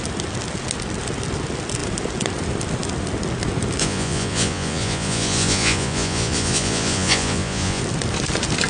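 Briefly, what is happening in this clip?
A freshly lit campfire of dry twigs and birch bark burning.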